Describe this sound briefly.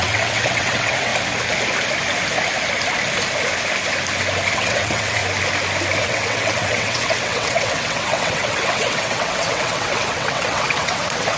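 Shallow mountain stream flowing over a gravel bed.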